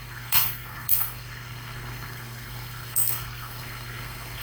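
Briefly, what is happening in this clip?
Computer mouse clicking about a dozen times at uneven intervals, some in quick double clicks, over a low steady hum.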